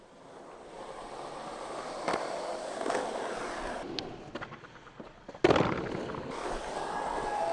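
Skateboard wheels rolling over rough concrete, growing louder as the board picks up speed. About five and a half seconds in comes one loud, sharp clack of the board hitting the concrete, and the rolling carries on after it.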